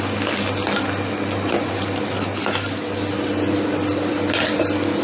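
A few light clicks and taps of a utensil against a glass bowl and a metal cake tin as chocolate mousse is folded and spread, over a faint steady hum.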